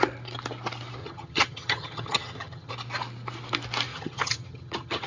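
Hands handling a padlock and its packaging: scattered small clicks and taps with light crinkling of plastic wrapping.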